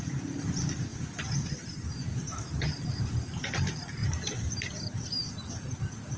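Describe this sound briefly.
Insects chirping in short repeated pulses over an uneven low rumble.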